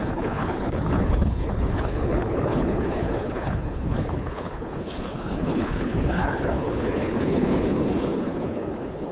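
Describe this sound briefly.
Wind buffeting the microphone over the wash of small surf breaking on a sandy beach.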